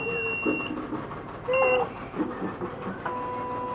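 CNY E900 computerized embroidery machine powering up: a long high beep, then a short second beep near two seconds in. From about three seconds in comes a steady motor hum as the embroidery unit starts to move.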